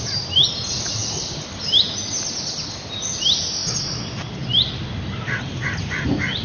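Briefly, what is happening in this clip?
Birds chirping in the background.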